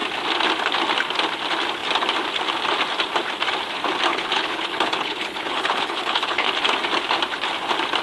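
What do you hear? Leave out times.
Steady rain falling, heard as an even hiss full of many close, fine ticks of individual drops striking surfaces.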